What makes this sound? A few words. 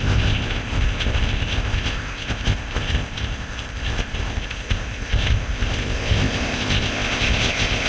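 motorcycle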